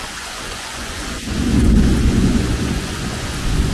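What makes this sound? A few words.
thunderstorm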